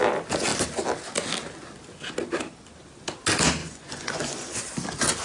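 Scissors cutting through the taped end of a cardboard shipping box, with rustling and tearing of cardboard as the end flap is opened; one loud sharp snap comes just after three seconds in.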